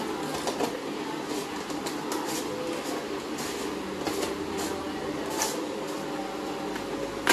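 A plastic jar and its screw-on plastic lid being handled and fitted together, giving scattered light clicks and knocks, the loudest about two thirds of the way through, over a faint steady hum.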